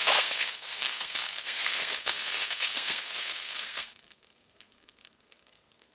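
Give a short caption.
Plastic bag crinkling and rustling as chicken thighs in yogurt marinade are kneaded through it by hand.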